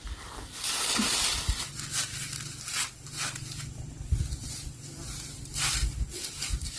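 Irregular rustling and crunching, loudest about half a second in, with scattered light clicks and a faint low hum underneath.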